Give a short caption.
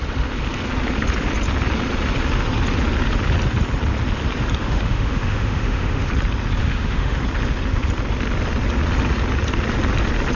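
Steady wind rush over the microphone with rolling tyre noise from a mountain bike riding fast down a dirt trail, heaviest in the low rumble.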